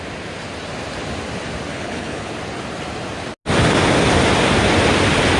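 Surf washing onto a sandy beach, a steady rush of noise. It drops out for a moment about three and a half seconds in and comes back louder.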